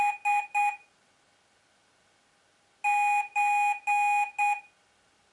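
Piezo buzzer beeping Morse code with one steady mid-pitched tone: a quick run of short beeps, a pause of about two seconds, then three long beeps and a short one. The closing long-long-long-short is a microcontroller's reply coding a stored space character.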